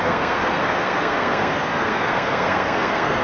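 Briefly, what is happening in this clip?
Fast river water rushing steadily over rapids, a constant even wash of noise.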